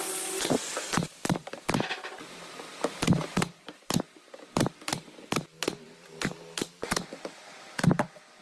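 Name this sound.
nail gun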